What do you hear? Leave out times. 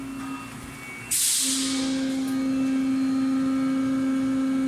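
PET preform injection moulding machine running through its cycle: a steady hum from its hydraulic drive.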